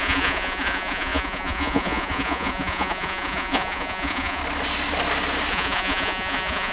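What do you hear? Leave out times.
Diesel dump truck engines running while the trucks tip their beds to unload dirt and rock.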